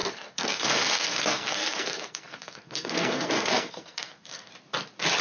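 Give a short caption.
Plastic bags of Lego pieces crinkling and rustling as they are handled and piled together, in irregular bursts with short pauses between them.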